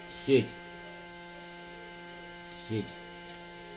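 Steady electrical mains hum, a constant buzz with many evenly stacked overtones. Two short spoken sounds break through it about half a second and about three seconds in.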